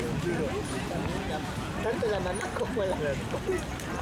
Tempelhofer Feld, Berlin, Deutschland - entrance Oderstr., ambience
entrance to the Tempelhof air field at Oderstraße. closing call of the nearby public pool, people entering and leaving the area, ambience.
(SD702, Audio Technica BP4025)
Berlin, Germany, 21 August 2012, 19:30